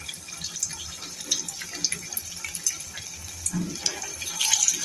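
Sabudana vadas sizzling and crackling in hot shallow oil in a frying pan. The sizzle swells near the end as a second vada goes into the oil, with a soft low knock just before.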